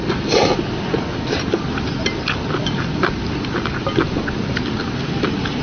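A person slurping instant noodles, with a short noisy slurp about half a second in, then chewing and scattered light clicks of chopsticks against a glazed ceramic bowl.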